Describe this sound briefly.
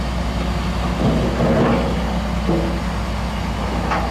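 Komatsu D58E crawler dozer's diesel engine running steadily under work.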